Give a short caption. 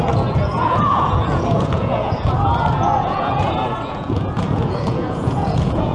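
Indoor volleyball rally: the ball is struck again and again in sharp knocks, mixed with players calling out and voices around the court.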